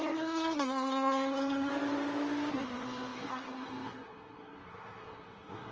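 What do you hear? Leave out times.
Audi R8 LMS GT3 Evo II's 5.2-litre V10 racing engine accelerating hard, its note climbing and dropping back at each quick upshift, over several passes. In one pass the note sweeps down before climbing again through the gears.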